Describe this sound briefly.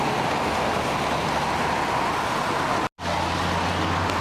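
Steady city street traffic noise with cars and a trailer passing.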